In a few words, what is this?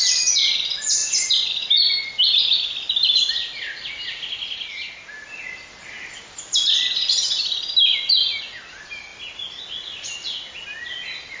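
songbird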